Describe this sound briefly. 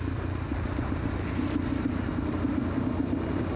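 Dual-sport motorcycle engine running at cruising speed on a winding road.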